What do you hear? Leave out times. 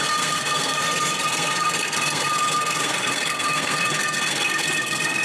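Blockmaster 85B surfacing machine's rotating cutter taking a light two-thousandths cut across the cast-iron deck of a Willys L134 engine block. The machining noise is steady, with a few steady high whining tones over it.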